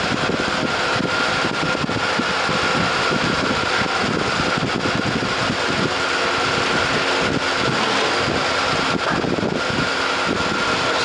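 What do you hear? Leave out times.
Large steel bladed wheel spinning on its shaft in a frame: a steady machine hum with a constant tone, and irregular clattering and rattling throughout.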